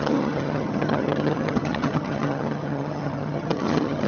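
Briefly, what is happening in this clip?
Aerial fireworks display: shells bursting one after another, many sharp bangs over a constant dense noise from the display.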